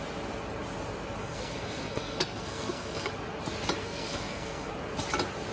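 Bouillon-cube paper-wrapping and boxing machine line running with a steady mechanical noise and a faint hum. Several sharp metallic clicks and clinks come in the second half as the pneumatic pusher shoves rows of wrapped cubes into the tray conveyor's slots.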